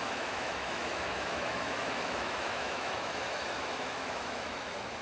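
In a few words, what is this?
bullet train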